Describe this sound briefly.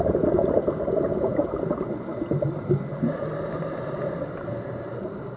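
Scuba diver's regulator breathing heard underwater.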